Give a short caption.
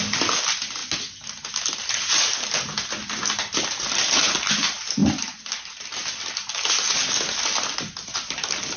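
Clear plastic bags crinkling and rustling in irregular bursts as they are handled, with short clicks among them.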